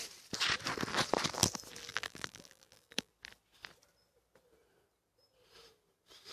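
Handling noise as a camera and its small tripod are picked up and moved: a dense burst of rustling and clicking over the first two seconds or so, then scattered clicks, and a softer rustle near the end.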